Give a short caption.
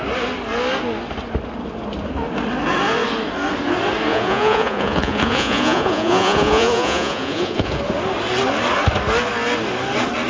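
Drift car on track, its engine revving up and down through the drift over the hiss of squealing tyres.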